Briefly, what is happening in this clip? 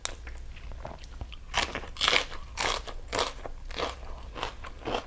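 A person chewing grilled shrimp close to the microphone, with many short crunching and biting sounds.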